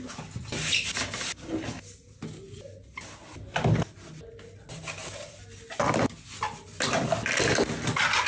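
Plastic toys clattering and knocking against each other and the bathtub as they are lifted out, with an orange plastic basket and a mesh toy bag. A few separate knocks with rustling handling noise between them, the busiest stretch near the end.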